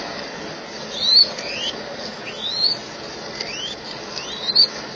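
Mourning dove chicks giving thin, high, rising 'thweet' squeaks, about five of them spread over a few seconds, as they beg while a parent feeds them.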